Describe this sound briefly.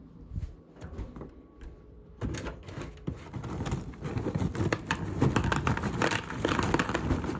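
Cereal and milk being poured into a plastic bowl.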